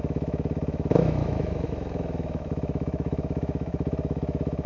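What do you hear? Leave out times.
Dirt bike engine running at a steady pace, heard from the rider's onboard camera.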